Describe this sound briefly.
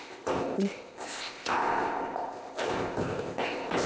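Badminton rackets striking a shuttlecock in a fast rally.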